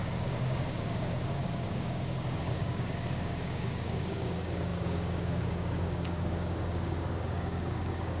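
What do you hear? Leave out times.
A motorboat's engine running steadily under way.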